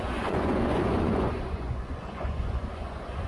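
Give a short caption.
Sea waves breaking and washing up a pebble beach, four louder surges between a steady wash of surf, with wind rumbling on the microphone throughout.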